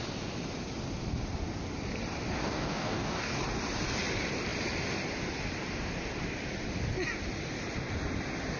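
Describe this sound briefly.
Sea surf washing in over a shallow beach.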